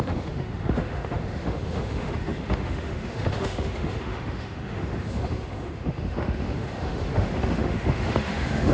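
BNSF double-stack intermodal freight train rolling past, its wheels clicking irregularly over the rail joints under a steady rumble, getting louder near the end.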